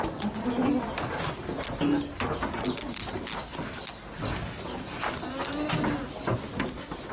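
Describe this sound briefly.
Goats moving and feeding in a wooden shed: scattered knocks, clicks and rustles of hooves and leafy fodder.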